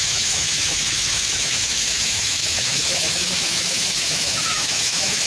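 Steady hiss of a waterfall running at low flow, thin streams of water falling down a rock face onto boulders.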